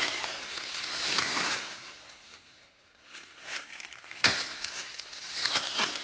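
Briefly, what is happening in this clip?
Dry sugarcane leaves and stalks crackling and rustling as cane is cut by hand with a bladed tool, with two sharp chopping knocks.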